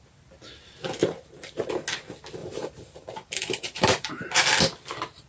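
Packaging being unwrapped by hand: scattered rustling and crinkling, with two sharp cracks about three and a half and four and a half seconds in.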